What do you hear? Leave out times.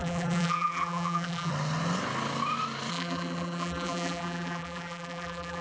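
A line of classic and custom cars driving past one after another, their engines revving up and easing off as each pulls away.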